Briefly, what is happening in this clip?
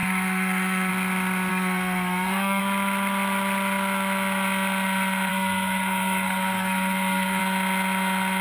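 ASP 61 two-stroke glow engine running at high revs in flight, heard close up from on board.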